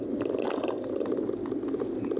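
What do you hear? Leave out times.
Car driving on an open road, heard from inside the cabin through a dashcam's microphone: a steady rumble of road and engine noise, with a constant crackle and rattle of small clicks over it.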